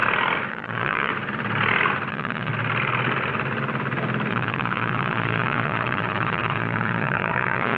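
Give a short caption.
Engine of a scrap-yard crane with a lifting magnet running steadily, with metal clanking now and then.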